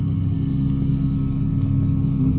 Mt Ithome Monastery, Messini, Greece - Black Seas Messene on Mt Ithome
Final performance of Tuned City Ancient Messene in front of the monastery on Mount Ithome, Black Seas Messene by Steve Bates (CA), ILIOS (GR), Nikos Veliotis (GR), mixed with the local crickets. Olympus LS10 with primo omnis.